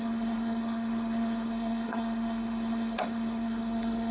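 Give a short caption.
Steady electrical hum from bench repair equipment.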